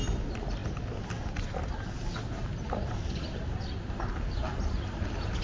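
Footsteps on pavement, irregularly spaced short clicks, over a steady low rumble of street noise.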